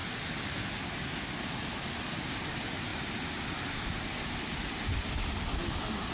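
Steady, even rush of a tall waterfall pouring down a rock face. The sound cuts out for an instant near the end.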